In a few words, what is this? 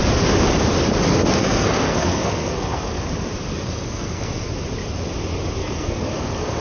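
ocean surf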